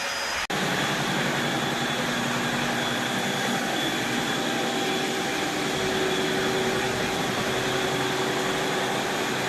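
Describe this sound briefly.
A motorised floor-scrubbing machine running on a wet hardwood floor, giving a loud, steady motor whine and hum.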